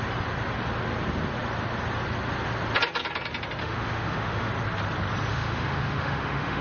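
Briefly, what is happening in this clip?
Kubota KX040-4 mini-excavator's diesel engine running steadily while the hydraulics raise the boom and curl the bucket.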